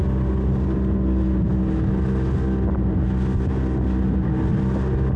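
Motor of a small water taxi boat running at a steady speed, with a hiss of wind and water above the engine note.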